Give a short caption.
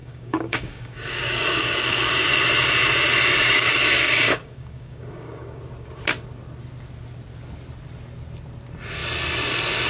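Two long draws through a Sigelei Moonshot rebuildable tank atomizer fired at about 62 W on a 316L stainless steel coil.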